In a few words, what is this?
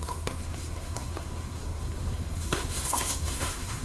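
stirring stick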